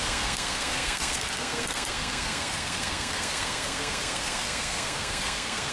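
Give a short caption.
Steady, even rushing of outdoor ambience.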